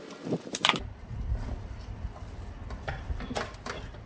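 Light clicks and knocks of the metal X-ray tube assembly and its screws being handled in the housing: two sharp clicks about half a second in, then a few softer taps over a faint low rumble.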